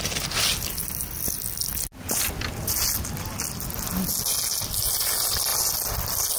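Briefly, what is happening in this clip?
Water poured and trickling onto wet gravel while fingers rub and scrape through the grit.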